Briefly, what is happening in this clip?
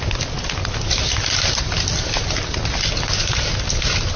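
Wood logs burning in a fireplace.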